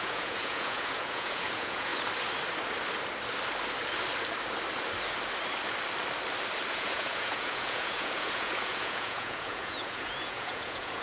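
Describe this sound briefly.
Eggs and bacon sizzling in a cast-iron skillet over a wood fire.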